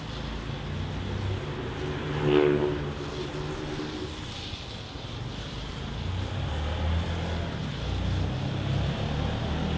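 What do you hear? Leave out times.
City traffic: a steady low rumble of cars on the surrounding streets.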